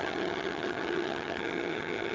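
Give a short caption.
Vitamix blender running steadily on low speed, grinding toasted hazelnuts into a coarse meal.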